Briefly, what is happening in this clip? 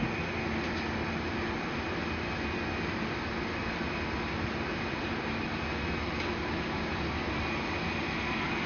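Steady city background hum heard from a high rooftop: a constant hiss and rumble with a few faint steady tones and no distinct events.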